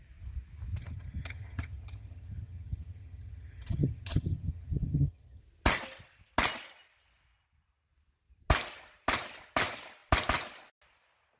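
Pistol-caliber carbine firing: two sharp shots about two thirds of a second apart, a pause of about two seconds, then a quick string of four shots about half a second apart. Before the shots there is a low, uneven rumble with a few scattered clicks.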